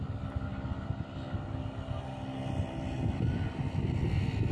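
A steady engine hum with wind buffeting the microphone, the gusts growing stronger about halfway through.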